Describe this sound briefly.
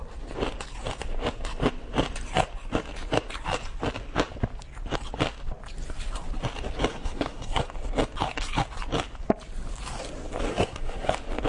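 Dense reshaped ice dusted with milk powder being bitten and chewed close to the microphone: a steady stream of crackling crunches as the ice breaks between the teeth.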